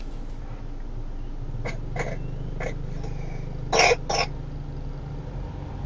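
Dashcam audio inside a moving car: steady low engine and road noise, broken by a few short sharp bursts about one and a half to two and a half seconds in and a louder pair of them about three and a half seconds in.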